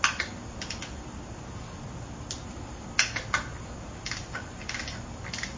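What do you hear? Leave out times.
Sharp metallic clicks and clinks of a ratchet with an oil-filter cup socket as a new oil filter is tightened. A few separate clinks come first.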